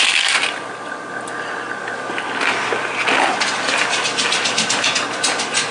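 A crunchy bite into a toasted hard-shell corn taco, a loud crackling crunch lasting about a second, followed by quieter, irregular crunches of chewing.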